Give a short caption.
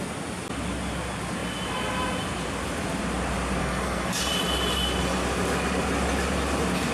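Steady low rumble of road traffic with an engine hum.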